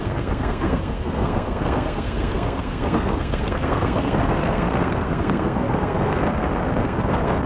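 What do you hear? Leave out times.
Wind rushing over the microphone as a Ghost Riot mountain bike rides fast down a dirt forest trail.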